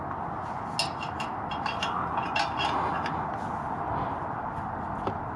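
Small metal clicks and light scrapes as a spring and clip are worked into place by hand on a car's exhaust flap valve. The clicks are irregular and scattered over a steady background hiss.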